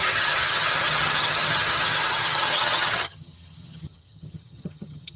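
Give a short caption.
Cordless drill boring through a metal plate in two long runs.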